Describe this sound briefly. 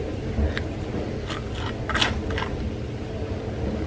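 Table knife spreading hazelnut cream on slices of toast: an irregular run of short scrapes and clicks of the blade on the bread and the plate.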